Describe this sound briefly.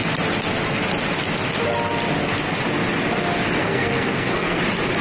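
Fried rice sizzling in a hot pan.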